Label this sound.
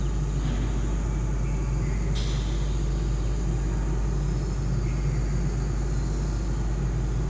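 chalk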